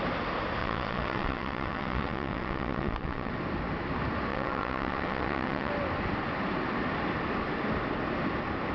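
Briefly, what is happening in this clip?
Ocean surge churning and crashing against the rocks of a deep sea grotto.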